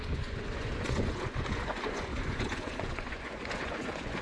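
Wind buffeting the microphone as a heavy low rumble, with scattered small clicks and rattles. It eases off a little near the end.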